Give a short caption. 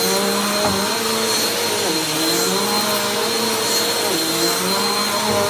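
Upright vacuum cleaner running on carpet.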